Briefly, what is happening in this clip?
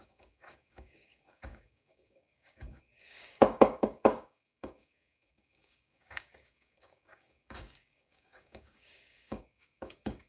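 A small digging tool chipping and scraping at a crumbly plaster dig-kit block: scattered taps and scrapes.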